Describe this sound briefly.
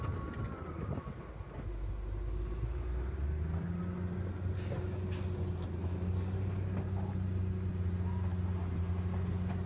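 Heavy diesel engine of earthmoving machinery running steadily.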